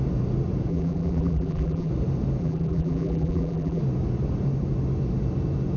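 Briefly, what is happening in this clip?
Steady cabin noise of a Boeing 717 in flight, its rear-mounted Rolls-Royce BR715 turbofan engines giving a constant low drone.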